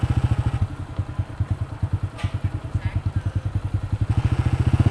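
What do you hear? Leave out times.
Small motorbike engine running at low speed, heard from the rider's seat as a steady low putter.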